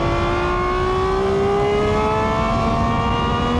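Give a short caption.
Ferrari 333 SP's V12 racing engine at full throttle, heard onboard.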